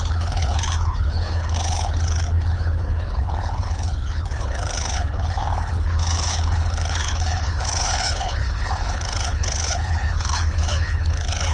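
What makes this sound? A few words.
sandhill crane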